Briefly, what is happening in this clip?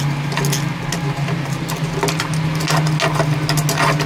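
Scattered small clicks and taps of metal tweezers and plastic parts as a Nikon speedlight flash is taken apart by hand.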